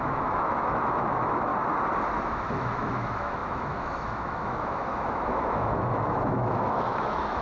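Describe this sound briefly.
Road traffic on the bridge overhead.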